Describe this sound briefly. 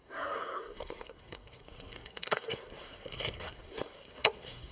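Handling noise from the camera being picked up, moved and set down.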